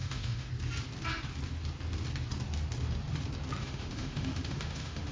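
Light clicks and knocks of cooking utensils and a seasoning bottle being handled at a gas stove, over a steady low hum.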